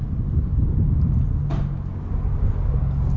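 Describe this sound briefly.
Steady low mechanical hum.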